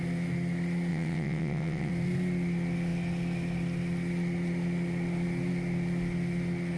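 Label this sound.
outboard motor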